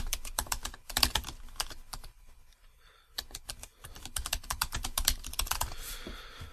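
Computer keyboard typing: rapid runs of key clicks as a line of text is typed, pausing briefly about two and a half seconds in before carrying on, then stopping near the end.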